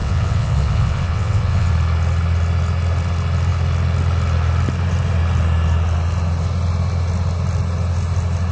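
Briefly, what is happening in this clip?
Steady low drone of diesel farm engines: a combine harvester cutting rice paddy, with tractors working in the same field.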